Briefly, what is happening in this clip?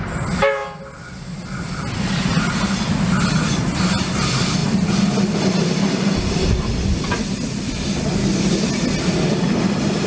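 Diesel-hauled track-inspection train passing: locomotive diesel engines running and steel wheels on the rails.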